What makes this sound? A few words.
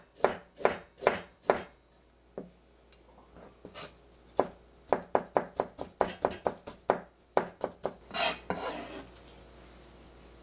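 chopping, frying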